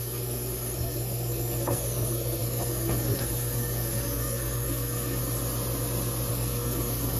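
Steady low machine hum with a faint steady tone above it. A few light knocks come about one and a half, three and seven seconds in.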